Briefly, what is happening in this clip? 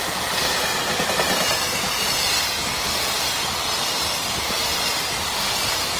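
A JR Freight EF66 electric locomotive and its long train of container wagons passing through a station.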